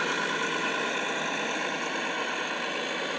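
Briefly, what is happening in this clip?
Radio-controlled model construction trucks running, a scale Volvo A45G articulated hauler among them. The sound is a steady engine-like drone layered with whining tones that slowly fall and rise in pitch as the models drive.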